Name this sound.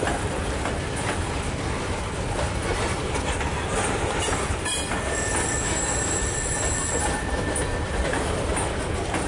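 freight train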